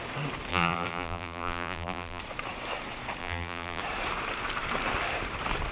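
Mountain bike being ridden downhill at speed, heard from the rider's own camera: wind rushing over the microphone with a continual rattle and knocking of the bike over rough ground.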